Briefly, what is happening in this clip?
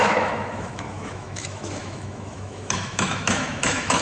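Hammer blows on wood as the actor playing Jesus is nailed to the cross.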